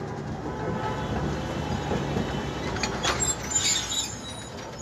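Alexandria Raml tram running on its rails: a steady rumble and rattle, with a few clicks about three seconds in and brief high-pitched wheel squeals around three to four seconds in.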